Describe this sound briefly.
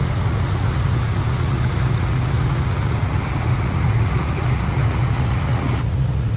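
Jeep Cherokee XJ driving on a back road.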